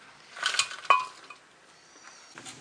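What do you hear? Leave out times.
Stainless steel dishes clinking.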